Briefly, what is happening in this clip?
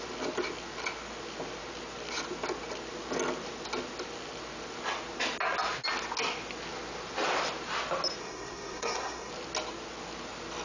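Scattered small metal clicks and taps as a drill bit is changed in a drill press chuck after drilling a pilot hole.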